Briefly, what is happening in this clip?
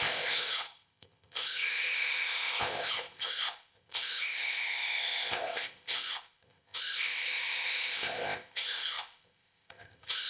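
Makita drill with a spade bit boring 1-inch holes through a 2x4.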